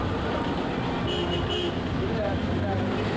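Road traffic noise with a car horn giving two short toots about a second in, and people's voices around it.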